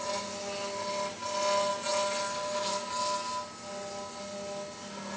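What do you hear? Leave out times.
5-axis CNC milling machine cutting laminated katsura wood.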